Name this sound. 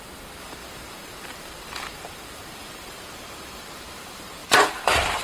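bow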